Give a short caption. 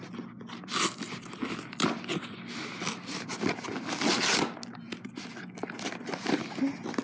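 A small cardboard toy box being torn open by hand and its packaging handled: irregular tearing, crinkling and clicks.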